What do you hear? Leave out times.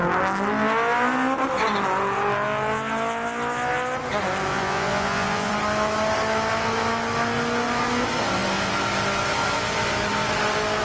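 Drag car doing a burnout.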